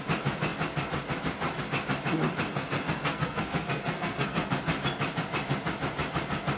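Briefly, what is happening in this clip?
Running footfalls on a motorized treadmill belt at about 5 miles per hour, an even, quick rhythm of thuds over the steady hum of the treadmill's motor and belt.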